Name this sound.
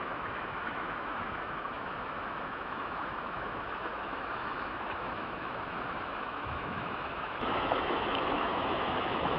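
river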